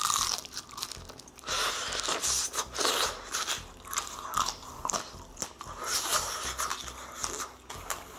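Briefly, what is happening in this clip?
Close-up biting and chewing of air-fried rice-paper-wrapped chicken.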